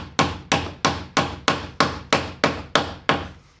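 Hammer driving a cable staple over the Romex wire into a wooden wall stud: about eleven quick, even blows, roughly three a second, stopping shortly before the end.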